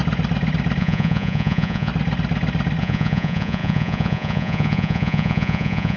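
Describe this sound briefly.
2004 Harley-Davidson Road King Classic's Twin Cam 88 V-twin engine, just started.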